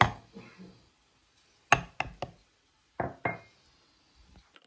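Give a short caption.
A few sharp knocks.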